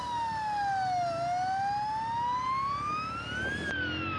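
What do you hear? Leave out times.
A siren wailing slowly up and down.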